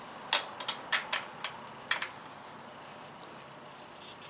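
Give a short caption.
Irregular small clicks, taps and light metallic knocks from hands fitting wire connectors onto a battery terminal inside an aluminium box.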